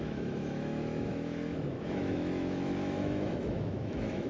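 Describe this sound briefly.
Bajaj Pulsar NS200's single-cylinder engine pulling the motorcycle along, its pitch climbing as it accelerates and dropping back at the gear changes, several times over.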